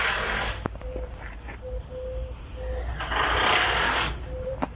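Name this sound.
chainsaw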